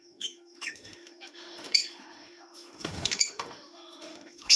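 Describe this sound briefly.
Rosy-faced lovebirds giving short, sharp chirps a few times, with wing flutters, small ticks and a couple of knocks as they move about the cage and the feeding plate. A steady low hum sits underneath.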